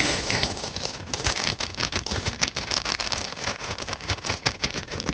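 A crinkly plastic bag of LEGO pieces being handled and opened: continuous rustling and crinkling with many quick clicks.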